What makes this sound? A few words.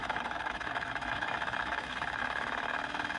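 cooling fan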